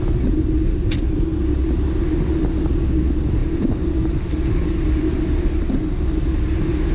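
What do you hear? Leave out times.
Steady rumble of a moving vehicle, with a few sharp knocks.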